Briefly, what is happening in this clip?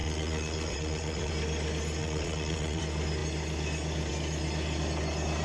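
Truck-mounted borehole drilling rig running at full work, with compressed air blasting water and rock cuttings up out of the hole around the drill pipe. A steady, unbroken machine noise: a constant low engine drone under a rushing hiss of air and spraying water.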